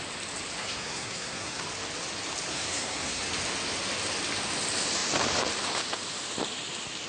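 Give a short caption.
Rain falling steadily on a flooded, paved yard: an even hiss of drops hitting standing water.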